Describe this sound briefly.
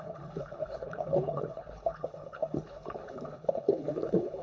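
Muffled underwater water noise at a diver's camera.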